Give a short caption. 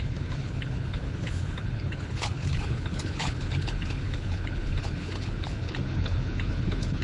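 Car driving, heard from inside the cabin: a steady low engine and road rumble with occasional light clicks and knocks.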